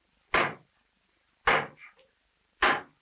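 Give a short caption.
A cooper's hand axe chopping into a rough green-oak stave blank, hewing it to shape.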